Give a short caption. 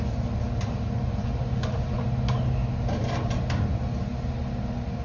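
Welder tack-welding a sheet-steel patch panel.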